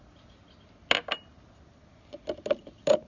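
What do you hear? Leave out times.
Sharp clinks and taps of kitchenware against a blender jar as spices go in.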